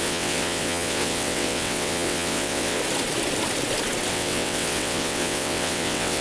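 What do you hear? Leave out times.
Niagara Falls' water rushing down in a steady, unbroken roar of white noise, even in level throughout, with no separate splashes or breaks.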